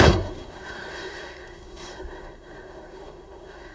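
Microwave oven door pushed shut by hand, latching with a single sharp thunk. A faint click follows about two seconds later.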